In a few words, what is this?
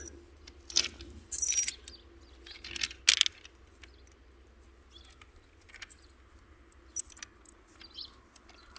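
coin handling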